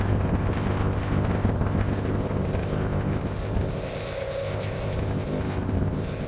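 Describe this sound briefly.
Racing go-kart engines running hard, heard from a camera on the kart: a dense, steady rush of engine and wind noise with faint engine notes rising and falling as the karts close by speed up and slow through the corners.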